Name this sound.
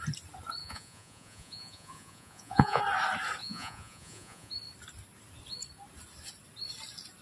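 bird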